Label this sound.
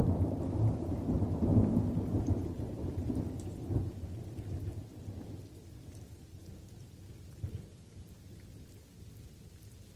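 thunderstorm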